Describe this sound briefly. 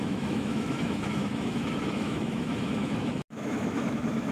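Railway motor trolley running along the track at speed: a steady drone of engine and wheels on the rails.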